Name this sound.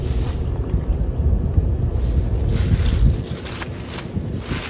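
dry leaves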